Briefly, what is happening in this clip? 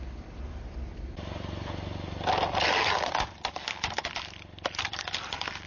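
Car tyre rolling over hard plastic toys on asphalt, the plastic cracking and snapping under the weight.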